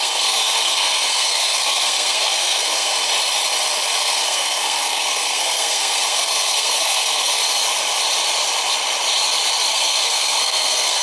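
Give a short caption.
Twin-tube gas torch burning steadily, a continuous hiss of flame playing on a thick iron angle.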